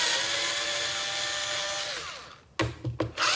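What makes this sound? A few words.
power driver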